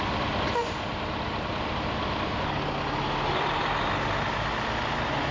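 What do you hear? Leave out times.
Diesel engine of a flatbed semi truck running as the truck drives and manoeuvres slowly along a gravel driveway, its engine pitch rising and falling as it moves.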